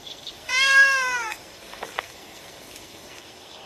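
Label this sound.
cat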